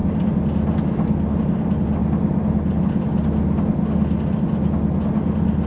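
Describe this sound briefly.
Running noise inside a JR Hokkaido KiHa 183 series diesel railcar on the move.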